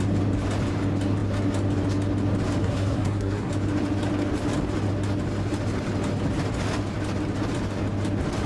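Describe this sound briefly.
Steady hum and running noise inside the cab of an electric train under way.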